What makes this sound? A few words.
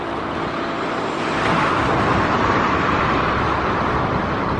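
vehicle engine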